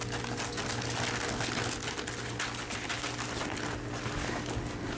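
Australian labradoodle puppies eating canned food from a stainless steel pan: a rapid, irregular run of wet smacking and chewing clicks, over a steady low hum.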